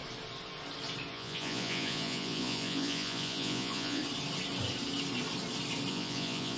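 Water running from a tap into a bathroom washbasin in a steady stream, a little quieter for the first second and a half.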